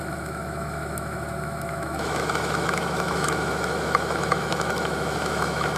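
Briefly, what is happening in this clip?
Boat engine running steadily under way, an even low drone.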